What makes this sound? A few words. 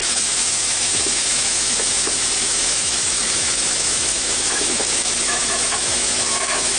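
frying food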